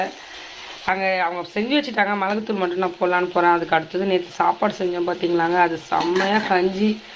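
A woman singing unaccompanied, long held notes with a wavering pitch, with a short pause about half a second in.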